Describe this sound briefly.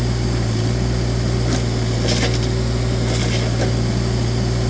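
2018 ASV RT30 compact track loader's 32 hp diesel engine running steadily, with a few light clanks.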